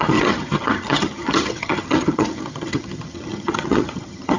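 Clear plastic mini-helmet case and cardboard box clicking and crackling in irregular sharp snaps as hands work the jammed case out of its box.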